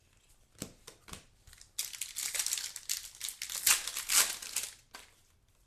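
Foil wrapper of a 2019 Prizm Football trading-card pack being torn open and crinkled: a dense crackle from about two seconds in to about five, loudest near the end. A few light card clicks come before it.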